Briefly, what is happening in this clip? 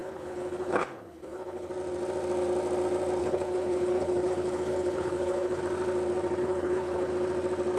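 Yamaha YZR-M1 MotoGP inline-four engines running steadily on paddock stands.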